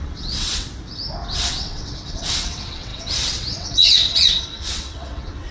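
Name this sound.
parakeet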